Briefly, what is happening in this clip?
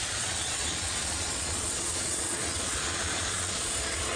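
High-pressure steam jetting from the wand of an Optima CMF diesel steam cleaner onto an air-conditioner condenser coil: a steady, loud hiss with a low rumble beneath it.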